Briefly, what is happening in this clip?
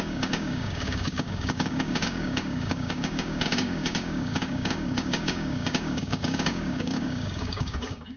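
BMW Isetta's small air-cooled single-cylinder engine running close up, its revs rising and falling over and over as it is blipped.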